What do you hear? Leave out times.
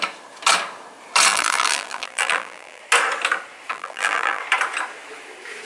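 Sharp metal-on-metal clicks and knocks in quick clusters from a combination drawbar wrench with a spring-loaded hammer as it is worked by hand, the hammer weight snapping against the shaft. Some knocks ring briefly.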